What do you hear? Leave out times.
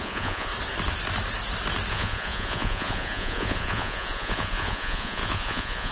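HO-scale E5 series shinkansen model train running past on an elevated KATO Unitrack viaduct, its metal wheels rolling on the rails with a steady hissing rattle full of fine clicks.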